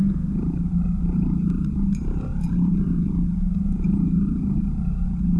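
A low, steady droning rumble with a slowly pulsing texture.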